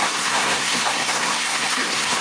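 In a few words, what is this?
pouring water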